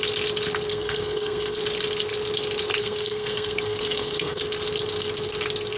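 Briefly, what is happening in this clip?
Shallots and aromatics sizzling in hot oil in a frying pan, with many small crackles and pops, over a steady electrical hum from the induction cooktop.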